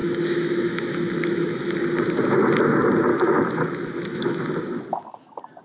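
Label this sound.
water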